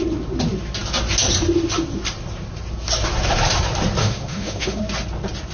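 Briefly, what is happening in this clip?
Racing pigeons cooing, with a few brief flurries of wingbeats as birds take off and land.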